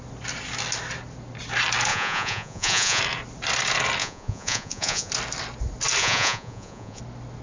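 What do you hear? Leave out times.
Loose plastic pieces of a V-Cube 4 puzzle cube clattering on a wooden table as they are scooped and pushed into a pile. The clicks come in repeated short bursts, with quieter gaps between them.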